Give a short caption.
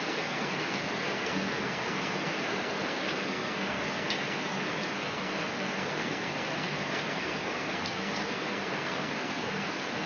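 Heavy downpour of a sudden summer cloudburst, rain falling steadily on pavement and shelter roofs, with a few single drops ticking sharply close by.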